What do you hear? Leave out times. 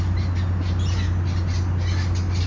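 Young cattle egrets squawking, many short harsh calls overlapping over a steady low hum.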